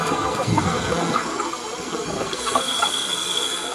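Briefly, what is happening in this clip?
Scuba diver breathing through a regulator underwater.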